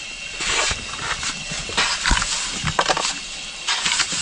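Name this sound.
rolling pin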